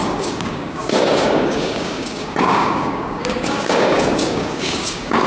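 Tennis ball struck hard by rackets in a rally, four sharp hits about a second and a half apart, each trailing a long echo in the indoor tennis hall.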